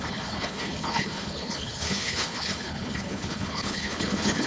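A loud, steady mechanical rumble with a low hum and rapid clattering, like a heavy vehicle or train running close by.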